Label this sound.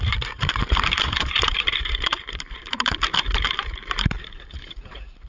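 water splashing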